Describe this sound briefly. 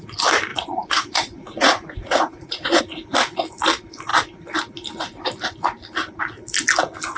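Close-miked chewing and biting of a spicy shrimp salad with raw greens: a dense run of wet mouth clicks and crackles.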